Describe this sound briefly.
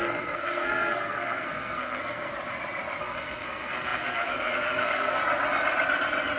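Model diesel locomotive in Soo Line colours running on a garden railroad, sounding its horn.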